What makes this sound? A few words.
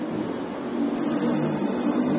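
buzzer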